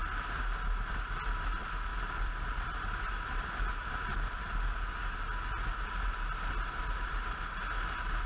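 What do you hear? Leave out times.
Motorcycle cruising at highway speed: steady wind rush over the microphone with the engine running evenly underneath.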